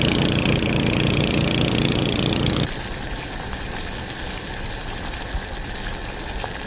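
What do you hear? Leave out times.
Steady rushing of river water.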